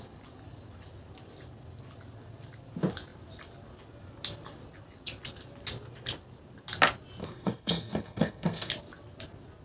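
Close-up wet chewing and lip-smacking from people eating boiled pork hock with their fingers. A single smack comes about two and a half seconds in, then a quick run of short, sharp wet clicks and smacks through the second half.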